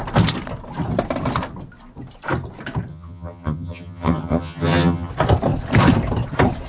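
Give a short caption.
A docked boat rocking: water splashing against the hull with dull knocks and bumps.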